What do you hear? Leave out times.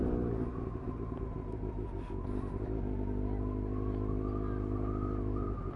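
Motorcycle engine running at an even cruising pace in town, its note fading and coming back as the throttle eases and opens, under steady wind and road noise on a helmet-mounted microphone.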